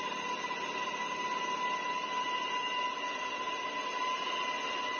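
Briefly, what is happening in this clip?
Loaded Mitsubishi Fuso truck crawling slowly up a steep grade in low gear, with a steady high-pitched whine over the running noise.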